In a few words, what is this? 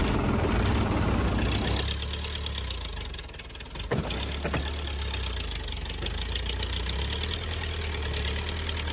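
engine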